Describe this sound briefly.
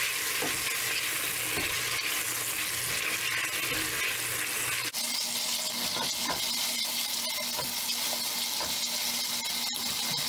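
Chopped bacon sizzling as it fries in a pot, with a silicone spatula stirring and scraping through it.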